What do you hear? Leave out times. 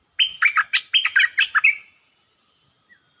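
Stripe-throated bulbul singing.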